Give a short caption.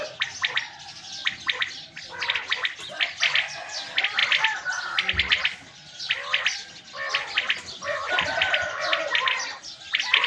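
Many caged quails calling at once, a dense chorus of quick, repeated high calls, with some lower calls now and then. The birds are kept as callers to draw in wild quail for the hunt.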